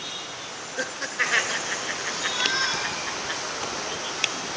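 Busy city street traffic with a steady road noise, broken by several short, high-pitched horn beeps from about a second in to about three seconds in, and a single sharp click later on.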